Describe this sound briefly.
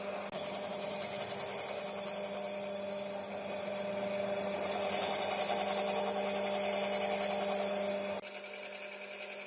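Bandsaw running with a steady motor hum while its blade cuts through a wooden board. The cutting noise swells and falls as the wood is fed, with several sudden changes in level.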